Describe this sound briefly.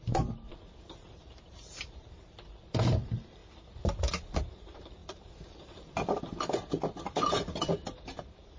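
A hand bike pump being worked through a ball-inflation needle pushed into a wine cork, forcing air into the bottle to push the cork out. The sound is irregular knocks, scrapes and rubbing of the pump, bottle and hands, with a few louder sharp knocks.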